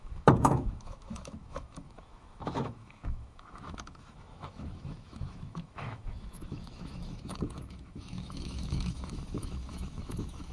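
Timberline chainsaw sharpener being worked on a chain tooth: hand-turned carbide cutter and aluminium jig making sharp metallic clicks and knocks as the cutter is turned, pulled out and the chain shifted, with a steadier scraping in the second half.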